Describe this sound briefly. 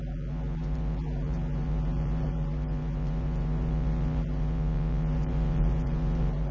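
Steady electrical mains hum with a buzzing stack of overtones, slowly growing louder.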